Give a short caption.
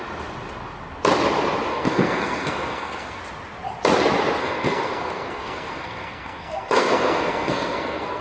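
Tennis racquet striking the ball on overhead smashes.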